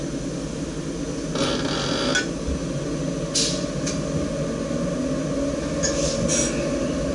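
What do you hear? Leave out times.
Cab of a DDZ double-deck electric train moving off slowly: a steady low rumble that grows a little louder.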